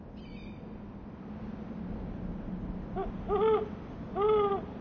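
Women's voices calling out from the top of the tower: about four short shouts that rise and fall in pitch, coming in the second half over a steady low background noise. They are calling for help after being stranded.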